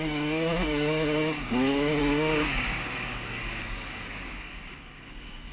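KTM 150 SX single-cylinder two-stroke dirt bike engine pulling under throttle, with a brief lift about one and a half seconds in. It then winds down and quietens as the throttle is rolled off near the end.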